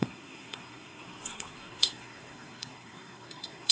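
A few faint, scattered clicks and taps from a desoldering iron and a circuit board being handled, in an otherwise near-silent workshop.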